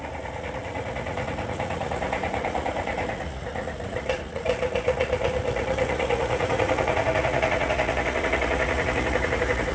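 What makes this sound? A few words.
tractor engine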